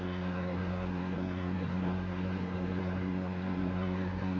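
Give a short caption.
Honda Navi's small single-cylinder four-stroke engine running steadily while riding, with road and wind noise.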